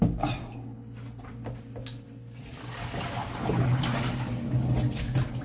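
A soft fish bag handled with a knock and a few clicks, then water with live rockfish poured from it splashing into a stainless steel sink, the splashing building from about two and a half seconds in.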